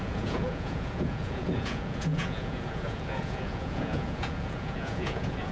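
Steady engine and road rumble heard inside a running city bus, with short rattles and clicks from the bus body and fittings, and indistinct passengers' voices.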